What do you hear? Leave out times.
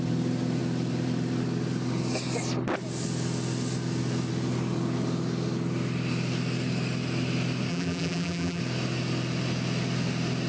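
The engine and propeller of a 1958 Cessna 172 (a Continental O-300 six-cylinder) heard from inside the cabin in cruise flight: a steady, loud drone with rushing air noise.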